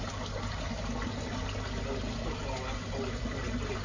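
Steady rushing of water running in a manhole, over a low steady hum.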